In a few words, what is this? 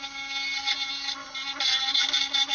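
wood lathe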